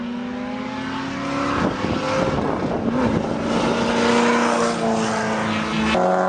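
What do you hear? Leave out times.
Vintage race car engines accelerating and going past one after another, the engine note rising and falling as the cars speed up, slow for corners and pass.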